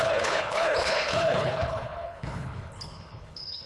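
Volleyball rally in a sports hall: the ball is struck several times with sharp smacks, the last and loudest about two and a half seconds in, over players' shouts. Near the end come short high squeaks of sports shoes on the hall floor.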